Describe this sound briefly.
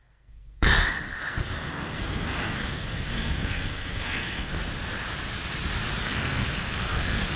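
Mouth-made imitation of a rocket launcher firing, blown through cupped hands into a microphone.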